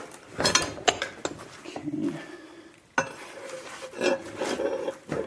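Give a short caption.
Half-inch steel rebar being bent in a bench vise: irregular metal clanking and scraping as the rod is levered and shifted in the jaws.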